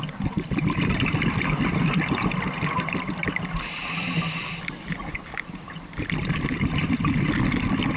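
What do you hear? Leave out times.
Scuba diver breathing through a regulator underwater.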